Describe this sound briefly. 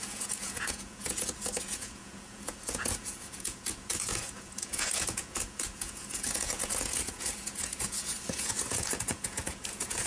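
Fingernails scratching and tracing along the woven strands of a wicker basket: a long run of irregular scratchy strokes and small clicks.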